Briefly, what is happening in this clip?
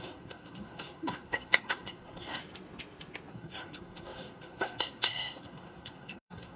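Eating utensils clicking and clinking against bowls and plates during a meal.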